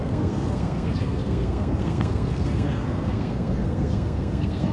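Outdoor ambience: a steady low rumble and hiss, with faint, short bird chirps scattered through.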